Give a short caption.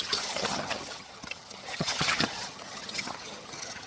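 Hands sorting through soil, a rustling scrape with scattered small clicks and knocks.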